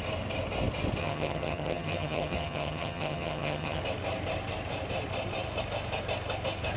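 Off-road vehicle's engine idling steadily, with an even, rapid pulse.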